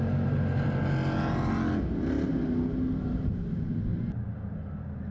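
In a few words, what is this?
jet boat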